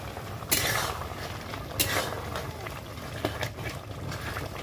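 Metal ladle stirring a bubbling curry in a steel wok over a wood fire, scraping against the pan, with two louder scrapes about a second apart near the start.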